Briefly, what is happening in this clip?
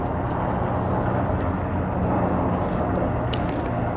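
A steady low engine drone with a constant hum.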